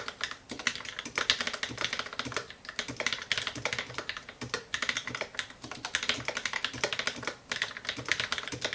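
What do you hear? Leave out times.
Continuous typing on a mechanical keyboard with lubed Gateron Black linear switches and band-aid-modded stabilizers: a dense, unbroken run of key presses.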